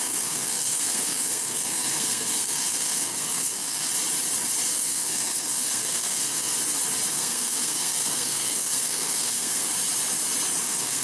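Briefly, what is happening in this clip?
Gas brazing torch flame hissing steadily as it heats the edge of a steel cane-shredder hammer and melts TufCote brazing cord onto it.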